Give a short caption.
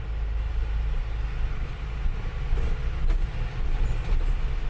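Isuzu Elf NLR55 minibus's diesel engine and tyres, heard from inside the cab while driving: a steady low drone.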